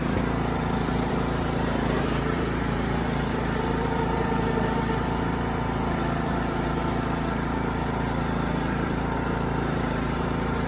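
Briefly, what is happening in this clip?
Craftsman T110 riding mower's engine running steadily as the tractor drives along.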